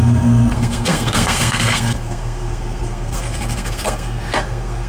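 Ballpoint pen scratching across sketchbook paper in short quick strokes, over a low steady hum for the first two seconds, with a few sharp taps near the end.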